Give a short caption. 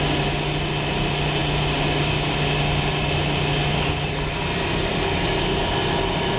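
Steady hiss of a MAP-gas hand torch heating a copper tee for soldering, over the constant noise of running boiler-room machinery.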